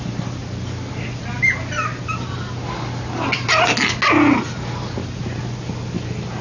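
Pomeranian puppies yipping and squeaking in play: a few faint high squeaks about two seconds in, then a second-long burst of sharp yips halfway through.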